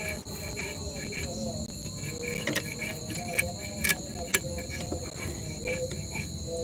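Steady high-pitched chirring of night insects, with a few soft scraping clicks as small fish are scaled and cut against an upright fixed blade (bonti), and faint voices in the background.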